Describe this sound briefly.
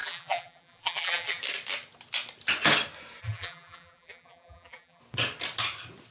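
Handling noises.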